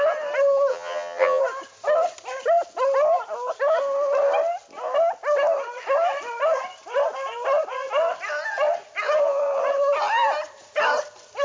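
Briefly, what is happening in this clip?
A pack of rabbit-hunting hounds baying and howling, many voices overlapping, as they run a rabbit's scent trail.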